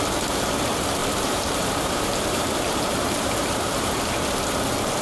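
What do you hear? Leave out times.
Steady rain falling during a thunderstorm, an even hiss that holds at one level throughout.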